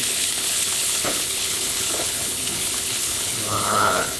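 Thin-sliced onions sizzling in a hot skillet while a spatula stirs them, with a few light clicks of the spatula against the pan. A short pitched sound comes near the end.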